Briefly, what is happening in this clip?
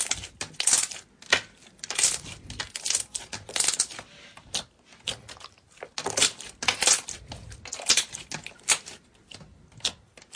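Slime being squeezed and pressed by hand, making a quick run of sticky clicks and crackling pops.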